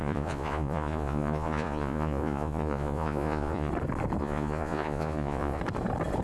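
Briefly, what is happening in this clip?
Steady rush of wind buffeting the microphone over the low rumble of a vehicle travelling at speed.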